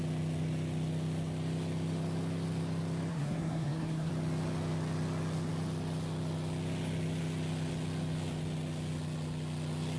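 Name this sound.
snowcat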